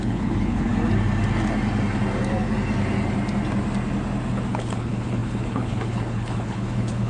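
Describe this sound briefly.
A car engine idling with a steady low hum, over street noise.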